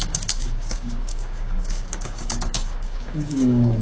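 Typing on a computer keyboard: a run of quick, irregular key clicks over a steady low hum.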